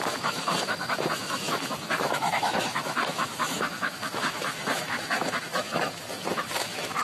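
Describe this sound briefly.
A dog panting in quick, even breaths, fairly quiet, throughout.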